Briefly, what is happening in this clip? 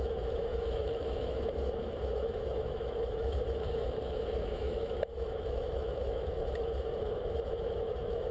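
Steady rushing noise of a road bike ride picked up by a bike-mounted camera: wind on the microphone mixed with tyre and road noise and passing traffic.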